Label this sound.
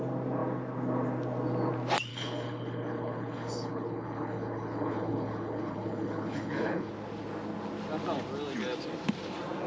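golf club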